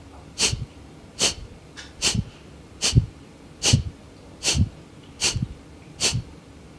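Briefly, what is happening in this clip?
A woman's rhythmic qi hua fire breath.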